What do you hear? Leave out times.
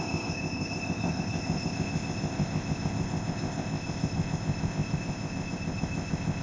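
Front-loading washing machine on its final spin, running very out of balance: a steady motor hum and high whine under a fast, even pulsing from the lopsided drum.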